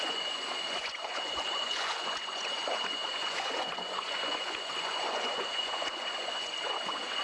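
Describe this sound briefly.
Shallow rocky stream flowing and rippling steadily, with a steady high-pitched whine over it.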